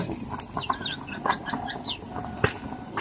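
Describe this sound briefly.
Chickens clucking and small birds chirping in quick short calls, with scattered sharp clicks.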